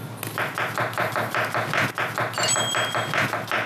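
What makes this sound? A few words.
kitchen knife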